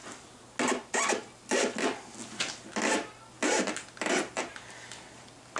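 Rubber motorcycle tire bead being worked over the rim with a manual tire changer's mount bar: a series of short rubbing, rasping strokes, about eight over four seconds, that stop near the end. The tire is stiff and cold and not yet down in the bead.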